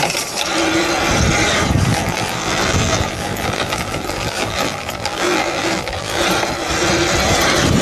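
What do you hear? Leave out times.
Talaria electric dirt bike's motor whining faintly and its tyres hissing through loose sand as it rides along the trail, with several dull gusts of wind buffeting the phone microphone.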